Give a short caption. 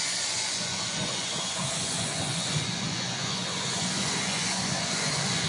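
18-inch two-roll rubber mixing mill running, a steady machine hum from its drive with a hiss over it, growing slightly louder.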